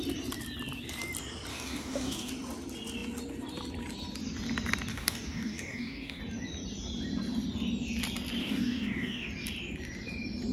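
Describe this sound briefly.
Outdoor birdsong.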